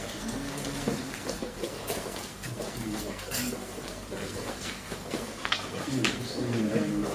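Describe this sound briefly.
Indistinct chatter from many people in a meeting room, with scattered knocks and clatter as chairs are moved about.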